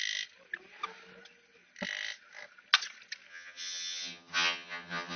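Bicycle bottom-bracket repair: several short hissing bursts, a sharp click about two and a half seconds in, then handling and knocking at the bottom bracket near the end.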